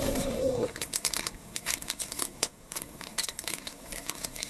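Rapid, irregular crinkling and crackling of food packaging being handled and torn open. A steady hiss at the start cuts off abruptly about a second in.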